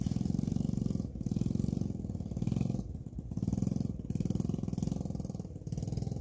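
A small engine running steadily, its sound dipping briefly several times.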